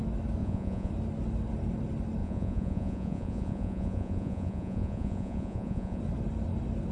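Steady low rumble of room background noise with a constant low-pitched hum running under it.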